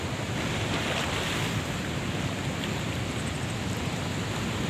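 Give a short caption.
Steady rush of a wide river below a dam, with small waves washing and splashing against the rocky bank, and some wind on the microphone.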